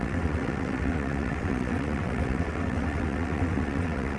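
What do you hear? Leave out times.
Panasonic top-loading washing machine in its spin cycle, the tub spinning at a constant high speed: a steady hum with an unchanging tone over the motor and tub noise.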